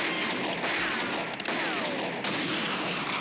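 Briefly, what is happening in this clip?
Sustained volley of gunfire, shots fired into the dirt one after another, with several falling ricochet whines.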